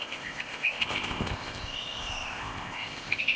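Bald eagle's high, chittering call: scattered short piping notes at the start, then a quick run of notes that falls slightly in pitch about three seconds in, over a steady background hiss.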